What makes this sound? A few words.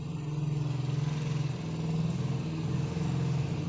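machine hum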